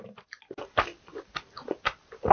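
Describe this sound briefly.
Close-miked chewing of chocolate cookies and snack cakes soaked in milk, coming in bouts of quick, wet mouth sounds with short pauses between mouthfuls.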